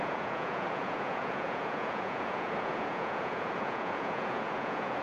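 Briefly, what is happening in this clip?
Heavy rain falling steadily on foliage and wet ground: a loud, even hiss with no breaks.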